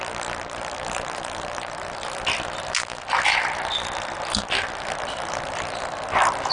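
Squash rally: two sharp smacks of the ball off racket and wall, about two and a half and four and a half seconds in, with rubber-soled shoes squeaking briefly on the court floor, over a steady hiss.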